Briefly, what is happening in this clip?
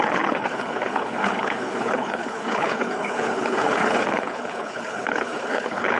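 Yamaha Fazer YS250's single-cylinder engine running under way, mixed with a steady rush of wind on the microphone.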